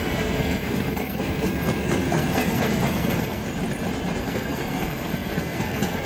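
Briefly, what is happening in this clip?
Freight train rolling past.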